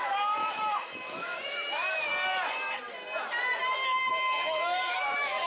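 High voices singing kiyari, the Suwa festival work chant, in long drawn-out, wavering notes over crowd noise. Several voices overlap.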